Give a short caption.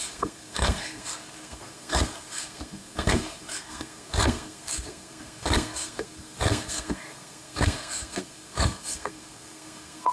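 Punch needle pushing yarn through fabric held tight on a gripper strip frame, stitch by stitch.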